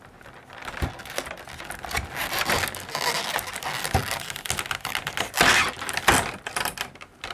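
Packing tape being picked at and pulled off a cardboard box: an irregular run of crackling, clicking and short rips, with two louder tears a little after the middle.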